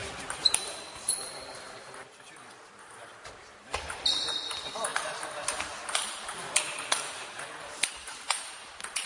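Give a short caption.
Table tennis rallies: the celluloid ball clicks off the bats and the table in quick, irregular runs, with short gaps between points.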